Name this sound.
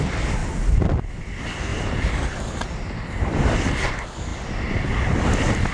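wind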